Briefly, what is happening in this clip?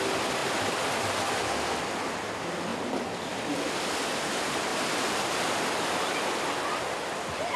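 Artificial surf waves in a wave pool, a steady rush of churning white water that swells and eases slowly.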